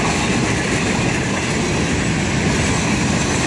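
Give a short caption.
A long string of Florida East Coast Railway freight cars, mostly open-top hoppers, rolling past close by: a steady, loud noise of steel wheels on the rails, with some clickety-clack.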